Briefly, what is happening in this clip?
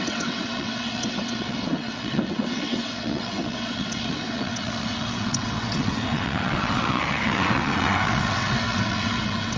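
Claas Jaguar forage harvester chopping grass at work.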